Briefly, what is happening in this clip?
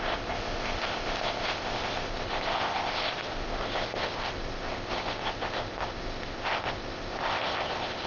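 Thin leather pouch rustling and creaking in the hands as its paracord drawstring is pulled up to gather the neck closed. The leather scuffs and rubs in uneven bursts.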